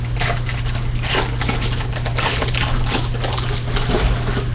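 Wrapper of a 2015 Bowman Baseball hobby card pack crinkling and tearing as it is opened by hand. It comes in irregular crackles, loudest a little over a second in and again about two and a half seconds in.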